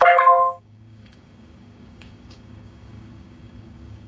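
A sharp click and a short, ringing chime of a few steady tones, cut off abruptly within the first second; after it only faint room tone with a low hum.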